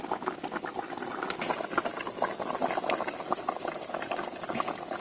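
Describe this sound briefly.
Spiced potato curry gravy boiling in an open pan, with a dense, steady bubbling of many small pops.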